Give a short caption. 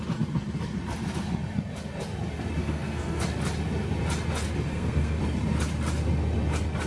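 Indian Railways LHB passenger coaches rolling past close by: a continuous rumble of wheels on rail with rapid clickety-clack ticks of wheels crossing rail joints.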